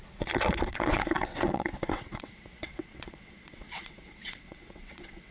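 Handling noise from a handheld action camera, rubbing and knocking for about two seconds near the start as it is turned around. After that a steady low machinery hum with a faint high whine, broken by a few light knocks, like a ship's ventilation and engine hum in a steel corridor.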